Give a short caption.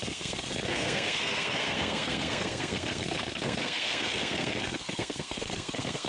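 Low-noise ground fountain firework burning.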